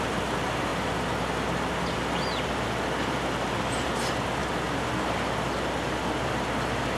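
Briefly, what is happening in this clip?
Steady rumble from a passenger train standing at the station, with no crossing bell ringing.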